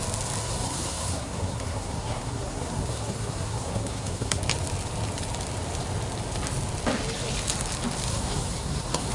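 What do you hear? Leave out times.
Skewered eel fillets sizzling and crackling over a charcoal grill, over a steady low rumble.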